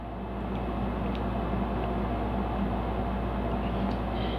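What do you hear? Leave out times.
Steady low room hum.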